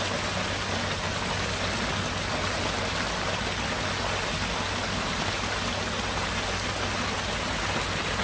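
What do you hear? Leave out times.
Heavy rain falling steadily onto waterlogged ground, an even, unbroken downpour.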